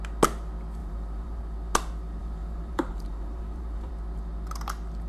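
A few short, sharp clicks about a second apart: a Charlotte Tilbury Hot Lips 2 refillable lipstick case and its refill bullet being handled and fitted together. A low steady hum lies underneath.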